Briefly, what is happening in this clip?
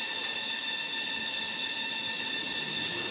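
Automatic toilet-tissue roll production line running.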